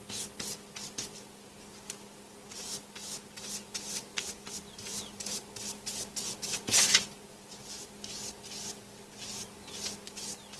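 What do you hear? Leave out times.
Paintbrush stroking Mod Podge glue across a dictionary page.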